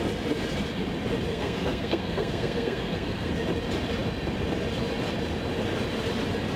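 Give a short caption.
Freight train's covered hopper cars rolling past close by: a steady rumble and clatter of steel wheels on the rails, with a thin, steady high ringing tone over it.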